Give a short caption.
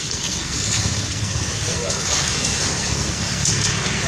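A steady low rumble with faint, indistinct voices in the background, and an occasional click.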